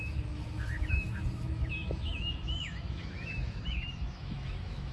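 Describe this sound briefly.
Outdoor field ambience.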